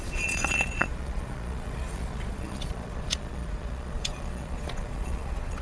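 Metal clinking: a quick cluster of clinks with a brief ringing tone about half a second to half a second in, then a few single sharp ticks, over a steady low hum.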